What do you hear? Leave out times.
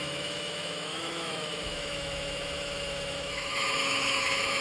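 Electric drill running a sanding-disc attachment against a rusty brake disc, sanding the rust off its surface.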